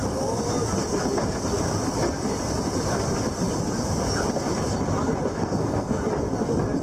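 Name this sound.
steam train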